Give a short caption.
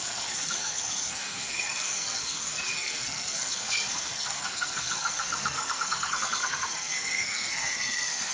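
Forest bird ambience.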